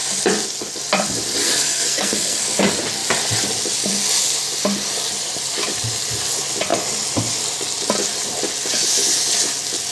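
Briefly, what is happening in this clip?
Chunks of mutton frying in a steel pot, sizzling steadily while being stirred and turned with a wooden spoon. Frequent short knocks of the spoon against the pot run through the sizzle.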